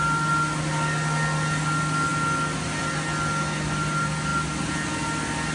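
1995 Niigata SPN50 horizontal machining center powered up and idling, its auxiliary motors giving a steady hum: a low drone with a thin high whine over it.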